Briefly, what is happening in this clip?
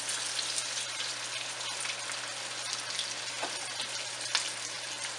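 Sliced onions frying in hot oil in a wok: a steady sizzle with scattered pops and crackles as they cook toward golden.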